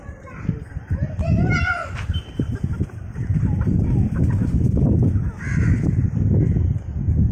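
Chickens clucking as they forage, with a short pitched call about a second in, over a low murmur of people's voices.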